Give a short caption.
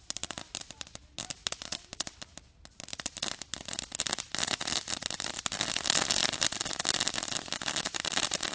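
A ground firework burning and spraying sparks, with rapid crackling throughout.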